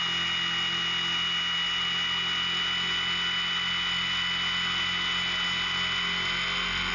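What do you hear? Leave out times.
An Align T-Rex RC helicopter heard from on board in flight: a loud, steady high whine from the motor and gears over the buzz of the rotors. The pitch shifts slightly a couple of times.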